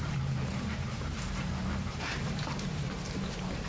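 Alaskan Malamute puppies whimpering faintly while nursing, with the mother dog panting.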